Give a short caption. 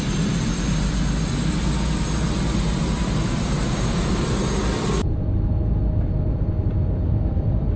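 Helicopter turbine engine and rotor running on the ground, heard from inside the cockpit as a loud, steady rushing noise with a faint whine.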